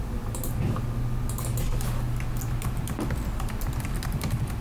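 Typing on a computer keyboard: a run of quick key clicks over a low steady hum.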